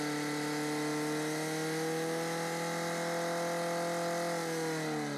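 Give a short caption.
Portable fire-sport pump's engine held at high revs while it drives water through the hoses to the jets, its pitch steady and creeping slightly higher.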